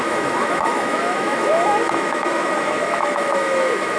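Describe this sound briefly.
Thin wooden cutouts being handled, glued and pressed down onto boards: a few light clicks and taps, with faint squeaky sliding sounds, over a steady faint high whine.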